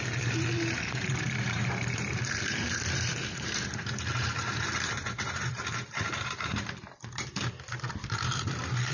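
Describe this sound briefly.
Small plastic toy trains rattling and clicking along plastic toy railway track as they are pushed by hand.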